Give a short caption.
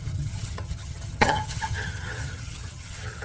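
Sour oranges being peeled with knives by gloved hands: a steady crackling, rustling scrape of blades through the rind and plastic gloves.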